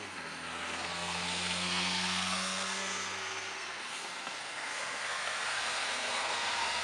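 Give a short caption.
A vehicle passing on a wet, slushy street.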